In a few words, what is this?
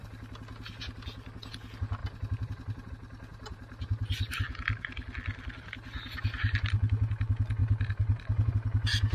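ATV engine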